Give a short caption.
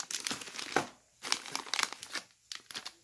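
Crumpled packing paper and plastic bags crinkling and rustling by hand as wrapped items are pulled out of a cardboard box. The sound comes in irregular bursts with short pauses between them.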